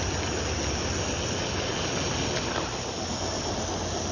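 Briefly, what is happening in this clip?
Large-scale model train, an Aristocraft ALCO PA diesel with streamlined passenger cars, running along garden track: a steady rolling rumble of wheels and motor under a constant high-pitched hiss.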